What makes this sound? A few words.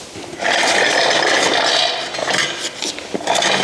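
lift platform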